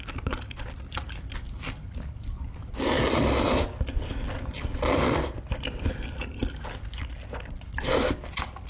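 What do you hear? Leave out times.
Close-miked eating sounds: chewing a rice burger of stir-fried kimchi, ham, cheese and tuna, and yukgaejang cup ramen noodles, with many small wet mouth clicks.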